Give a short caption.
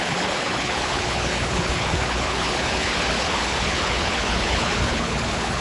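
Steady rushing of river water over rocky shoals, fed by a wide waterfall spilling over a dam: an even, unbroken noise.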